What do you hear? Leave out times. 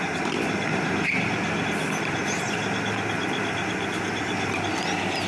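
Outdoor court ambience: a steady background of traffic noise with people talking now and then, and a few short sharp knocks of tennis balls being struck.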